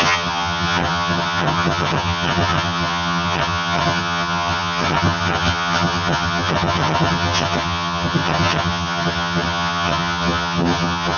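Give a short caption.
Body hammer tapping out dents in a Kia Soul's steel side panel, many irregular sharp metallic taps.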